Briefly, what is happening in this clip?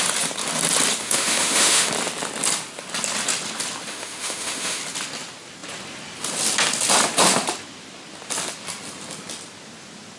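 Paper gift bags and wrapping paper crinkling and rustling as a Ragdoll kitten moves about in them, in three bouts.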